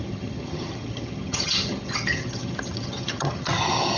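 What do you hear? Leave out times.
Chef's knife cutting through a firm, chilled block of dough on a cutting board: soft scattered cuts with a few sharper knocks of the blade meeting the board.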